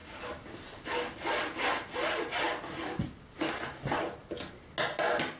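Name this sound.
wood rubbing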